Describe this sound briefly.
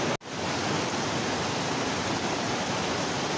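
Heavy tropical downpour, a steady dense hiss of rain with water pouring off a roof edge.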